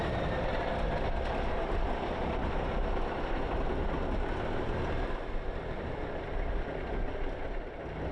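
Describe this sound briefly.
Diesel engine of a 1983 Peterbilt 359 semi truck running as the truck is driven out and rolls up.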